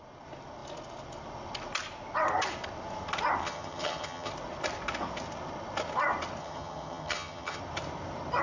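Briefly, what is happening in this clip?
Sharp cracks of BB gun shots at irregular intervals, pellets striking a flip phone and the board behind it, with a dog barking repeatedly in between.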